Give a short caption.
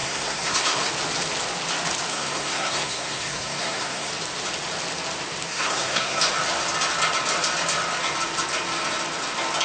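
Steady rain during a thunderstorm.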